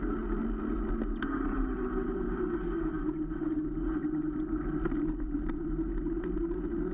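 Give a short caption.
Wind rushing over the microphone of a camera riding on a mountain bike, together with the steady rumble and rattle of the bike rolling over paving blocks. A few loud knocks stand out.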